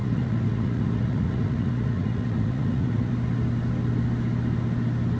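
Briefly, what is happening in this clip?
A steady low hum that holds even and unbroken throughout.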